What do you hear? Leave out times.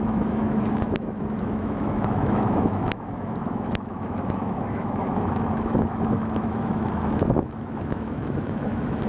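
Engine and road noise of a songthaew pickup taxi, heard while riding in its open rear bed.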